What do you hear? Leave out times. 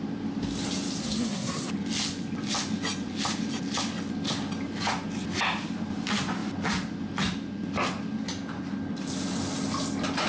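Kitchen knife chopping green onions on a wooden cutting board: a string of irregular knocks on the board, with a dull blade.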